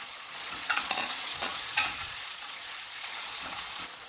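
Diced chicken breast and chopped red onion sizzling in hot oil in a frying pan, stirred with a wooden spoon that scrapes across the pan bottom in a few short strokes.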